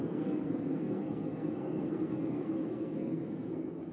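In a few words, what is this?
machinery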